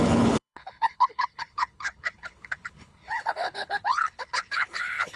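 About a second of loud motorcycle riding noise cuts off abruptly. A young child then laughs hard in a quick run of short, high giggles that turn into longer, wavering laughter.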